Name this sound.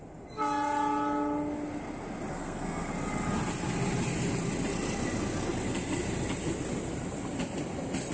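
passenger train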